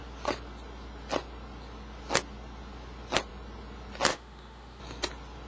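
Denim being scraped by hand in short, sharp strokes, about one a second, seven in all. This is the sound of roughing up the jeans fabric around a cut to fray it.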